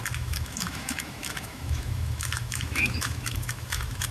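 Plastic 3x3 speedcube turned by hand through a short algorithm: a run of faint, irregular clicks as the layers are turned.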